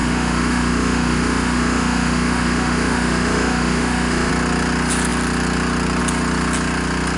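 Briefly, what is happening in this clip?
An engine running steadily.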